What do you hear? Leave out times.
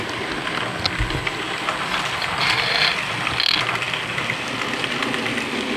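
Graham Farish N gauge Class 66 model locomotive running with a freight train on model track.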